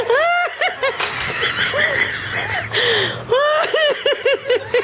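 High-pitched laughter in short rising-and-falling bursts, coming quicker, about five a second, in the last second and a half.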